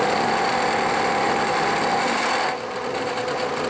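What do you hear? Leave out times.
Three-insert 1¾-inch milling cutter head face-milling an angle on a steel vise jaw: a loud, steady cutting noise with a ringing whine.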